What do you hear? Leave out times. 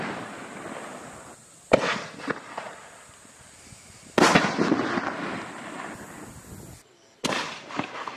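Six-shot consumer fireworks cake firing 6-inch tiger-tail break shells.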